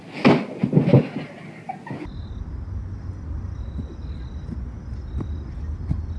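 A sharp smack of a hand striking a leg, followed by a short pained cry. After that comes a steady low rumble of wind on the microphone, with faint high tones coming and going.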